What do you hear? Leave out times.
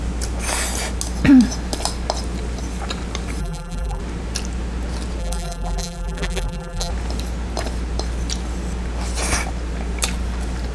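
Close-miked eating of creamy carbonara spaghetti: soft chewing and noodle slurps with small clicks of chopsticks on a bowl.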